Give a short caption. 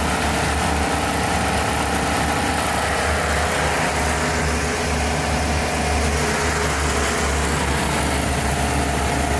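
Crusader 454 big-block V8 marine engine running hard.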